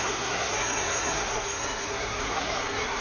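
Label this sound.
RC plane motor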